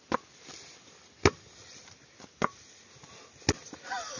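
A light inflated ball being knocked back and forth by hand and head, four sharp smacks about a second apart. A short vocal sound comes near the end.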